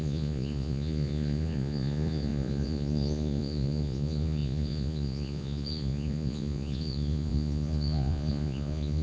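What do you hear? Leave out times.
Outdoor paddy-field ambience.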